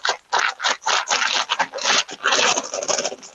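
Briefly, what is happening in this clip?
Dry chipped substrate rustling and crunching as it is shaken and squeezed out of a plastic grow bag into a stainless steel bowl, the bag crinkling as it is worked by hand to break loose clumps.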